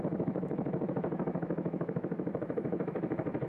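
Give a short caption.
Helicopter hovering with a long line hanging below it.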